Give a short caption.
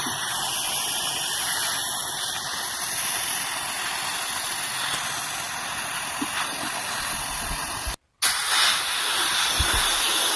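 Steady high hissing noise, broken off abruptly by several short cuts.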